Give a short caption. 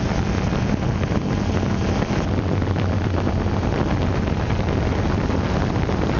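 Steady low motor hum with wind noise on the microphone, as from a camera moving fast through the air.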